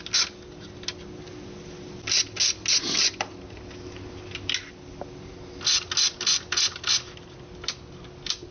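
Hand ratchet with a Torx bit clicking in several short runs as the screws holding the plastic intake spreader to the intake manifold are backed out.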